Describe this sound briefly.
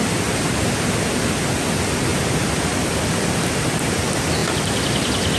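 Steady rushing of a nearby forest stream.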